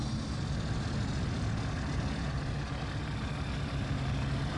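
Off-road 4x4's engine idling steadily, a constant low hum with no revving.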